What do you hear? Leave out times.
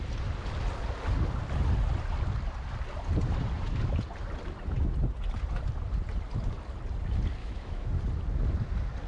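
Wind buffeting the microphone in a steady, gusting low rumble, with waves lapping against the rocks underneath.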